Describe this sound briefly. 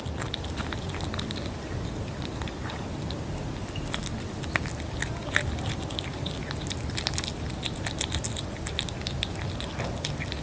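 A kitten chewing and biting boiled fish, many small wet clicks and crunches going on throughout.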